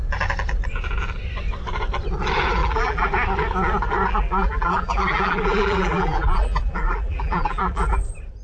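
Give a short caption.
Water bird calls in two separate recordings.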